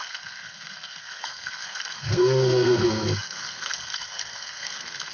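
River water rippling, trickling and lightly splashing close to a camera held at the water's surface as swimmers move through the shallows. About two seconds in, a low voice sounds for about a second.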